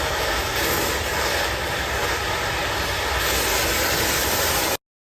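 Oxy-fuel cutting torch blowing a steady hissing rush as it cuts through the steel of the stairway, throwing sparks; the sound stops abruptly about five seconds in.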